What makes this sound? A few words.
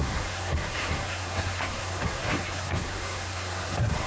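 knocks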